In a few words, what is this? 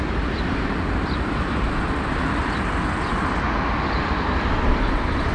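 jet engine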